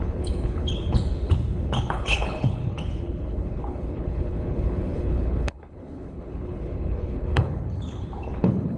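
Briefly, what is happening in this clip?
Table tennis ball clicking and pinging off the table and paddles, many short hits, over a steady low room rumble.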